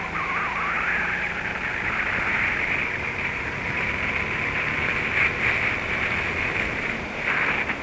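Kart at speed, heard faintly and muffled from its onboard camera: engine and wind noise, with the engine note shifting in pitch through the opening corner.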